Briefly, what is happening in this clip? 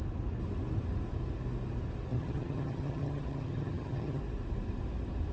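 A car being driven along a city highway: a steady low rumble of tyres and engine.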